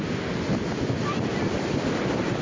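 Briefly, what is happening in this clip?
Ocean surf washing in steadily, with wind rushing against the microphone.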